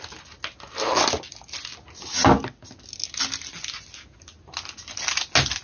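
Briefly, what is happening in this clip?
Foil wrapper of a Pokémon TCG booster pack being torn open and crinkled by hand, in a run of irregular rips and crackles.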